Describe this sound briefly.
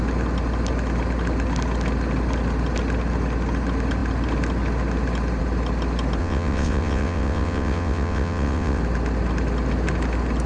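Steady engine and road noise inside a vehicle cruising on a motorway: a constant low rumble with an even engine hum over it.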